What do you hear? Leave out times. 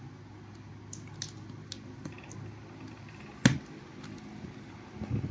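Handling noise from a replacement laptop battery pack being pressed into an open laptop's chassis.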